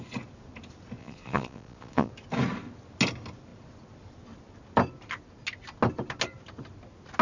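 Camping cookware being handled on a wooden table: a frying pan set on a small gas stove and a gas canister set down, giving a string of sharp knocks and clinks.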